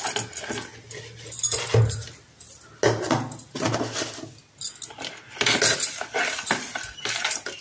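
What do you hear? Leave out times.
Steel spoon stirring thin gram-flour batter in a pot.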